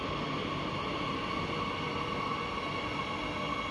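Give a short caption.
A CAF Series 8000 electric metro train pulls into an underground station and slows to a stop. There is a steady rumble of wheels on rail and a layered electric whine from the traction equipment. After the train halts, a high steady tone sounds on and off.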